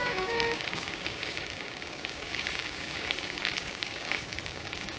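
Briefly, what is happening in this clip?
Crunching crackle of footsteps on a gravel path, an uneven run of small ticks.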